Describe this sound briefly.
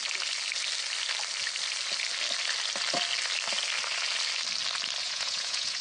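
Rohu fish pieces frying in hot oil in a metal wok: a steady sizzle with scattered spitting pops. A metal spatula scrapes the wok as it turns the pieces.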